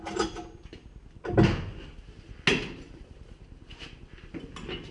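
Homemade metal snowmobile dolly clanking and knocking as it is handled: three heavy knocks, the loudest about one and a half seconds in, then lighter rattles near the end.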